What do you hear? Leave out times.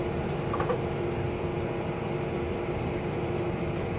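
Front-loading washing machines running mid-cycle with their drums turning: a steady motor hum with a couple of constant tones.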